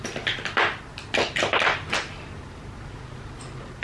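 Small plastic makeup items, such as mascara tubes, clicking and knocking as they are handled and sorted, about eight quick taps in the first two seconds, the loudest a little under a second in.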